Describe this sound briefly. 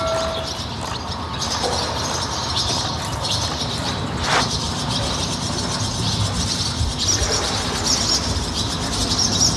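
Small birds chirping steadily over outdoor ambience.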